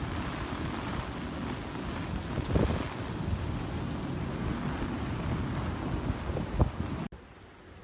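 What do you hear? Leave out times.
Torrential downpour from a cold-drop storm, rain pouring heavily and steadily, with a couple of sharp bangs.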